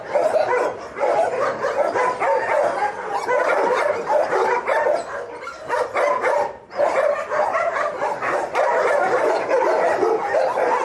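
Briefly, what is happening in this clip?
A pack of shelter dogs barking and yelping together in a continuous, overlapping din.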